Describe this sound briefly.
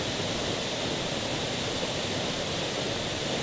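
Steady rushing of a tall waterfall plunging into a pool.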